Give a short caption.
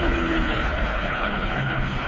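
Race truck engine heard from inside the cab at racing speed.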